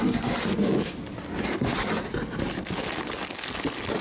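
Plastic wrapping crinkling and rustling as a cardboard box of plastic-wrapped towels is opened and handled, with a short lull about a second in.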